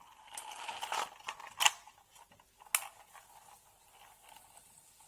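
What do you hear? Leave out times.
Small plastic pull-string toy train dragged across a rough concrete floor.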